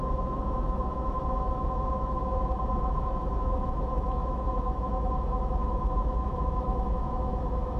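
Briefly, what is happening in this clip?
Car cruising at steady speed, heard from inside the cabin: a constant low rumble of road and tyre noise with a steady hum of engine and drivetrain over it.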